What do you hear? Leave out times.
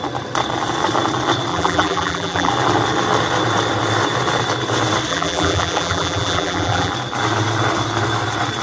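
Bandsaw running, its blade cutting a curve through an end-grain hardwood chopping board as the board is fed and turned.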